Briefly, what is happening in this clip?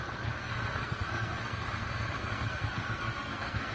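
150 cc motorcycle running steadily at highway cruising speed, about 100 km/h, its engine mixed with wind and road noise.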